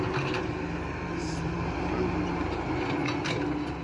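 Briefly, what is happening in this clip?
Diesel engine of a Daewoo wheeled hydraulic excavator running under load as it digs, with several sharp knocks from the bucket and boom.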